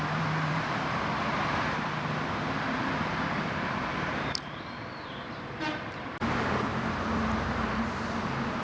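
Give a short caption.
Road traffic on a city street: cars and vans driving past, with steady engine hum and tyre noise. The sound changes abruptly several times.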